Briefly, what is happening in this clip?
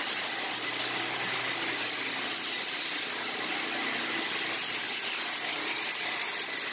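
Large HEPA dust-extractor vacuums running with a steady whine, over the harsher noise of power tools chipping up floor tile, which comes and goes in bursts.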